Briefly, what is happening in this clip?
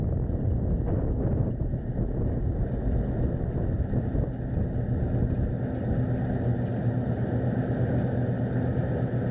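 Claas Lexion 670 Terra Trac combine harvester at work cutting winter barley: a loud, steady engine and threshing-machinery drone as the machine comes up close.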